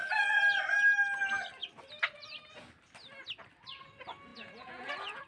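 A desi rooster crows once, a drawn-out call of just under two seconds right at the start and the loudest sound here. After it, chicks peep in short falling chirps and hens cluck.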